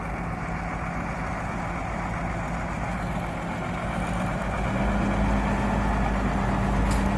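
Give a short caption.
The diesel engine of a 2001 Freightliner single-axle truck running at idle.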